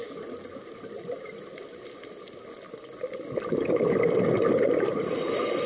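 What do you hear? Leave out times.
Scuba diver breathing through a regulator.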